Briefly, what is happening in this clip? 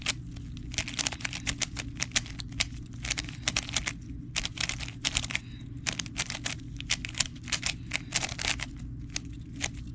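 Plastic 3x3 speedcube, a budget model without magnets, turned fast during a speedsolve: rapid runs of clicking and clacking as the layers snap round, in flurries broken by short pauses.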